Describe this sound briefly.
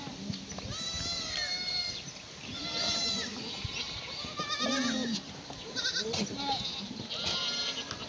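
Black goats bleating again and again, several animals calling one after another and overlapping, some calls quavering.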